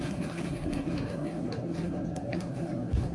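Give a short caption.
A steady hum with several pitched lines, under faint rustling and tapping as a dry coating is poured from a cardboard canister into a plastic zip-top bag.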